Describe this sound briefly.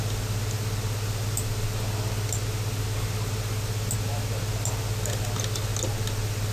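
Scattered computer mouse clicks, about ten at irregular intervals, over a steady low electrical hum.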